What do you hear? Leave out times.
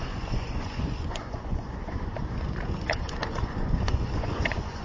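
Mountain bike riding fast downhill on a dirt singletrack, with wind rumbling on the microphone, tyres rolling over dirt, and scattered short rattles and clicks from the bike over rough ground.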